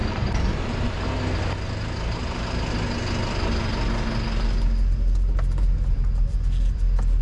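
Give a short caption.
Heavy truck's diesel engine running close by with a deep steady rumble.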